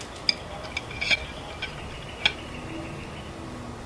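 Pit Barrel Cooker's metal hanging hooks clicking lightly as they are handled and worked into a whole chicken: a few scattered sharp ticks.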